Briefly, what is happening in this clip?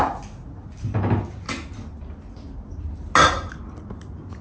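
Kitchen prep sounds: a handful of separate knocks and clinks of utensils and bowls on a wooden work table, with a few short scrapes.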